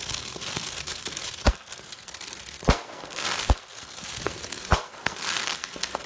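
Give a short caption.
Consumer fireworks going off.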